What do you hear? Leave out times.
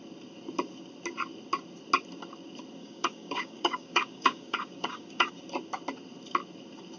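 Close-up eating sounds.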